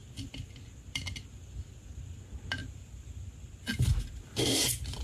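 Hands handling a thin-walled 3D-printed plastic lattice vase: a few faint soft clicks, then about four seconds in a couple of louder rustling scrapes as the vase is turned and squeezed.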